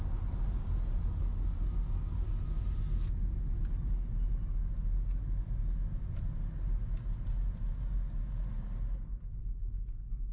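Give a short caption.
Cabin noise of a BMW 2 Series Active Tourer with a 1.5-litre petrol engine driving.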